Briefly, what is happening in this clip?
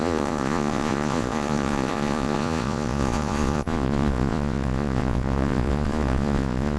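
Lake LA-250 Renegade flying boat's six-cylinder Lycoming engine and pusher propeller at high power as the hull skims the water, heard from inside the cabin.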